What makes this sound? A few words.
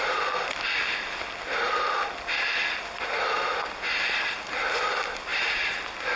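breathing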